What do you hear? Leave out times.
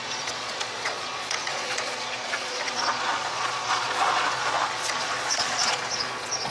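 Scattered small metallic clicks and taps of a wrench and a battery cable clamp as the negative terminal is fitted and tightened on the battery post, over a faint steady hiss.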